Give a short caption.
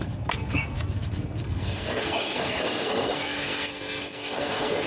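A small bristle brush scrubbing soapy foam on a motorcycle's spoked rear wheel, with a few sharp clicks.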